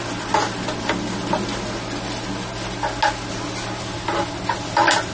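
A metal spoon knocking and scraping against a non-stick frying pan while thick cooking tomatoes are stirred: a few faint, irregular clicks, the sharpest about three seconds in and a quick pair near the end, over a low steady hum.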